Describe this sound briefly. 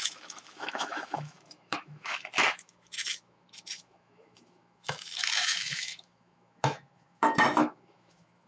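Whole coffee beans poured from a paper bag into a stainless steel measuring cup: an irregular run of clicks and clinks as the beans strike the metal, coming in uneven spurts.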